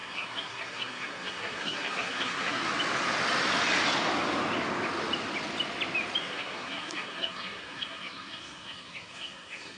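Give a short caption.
A bird calling in a long run of quick, repeated high chirps.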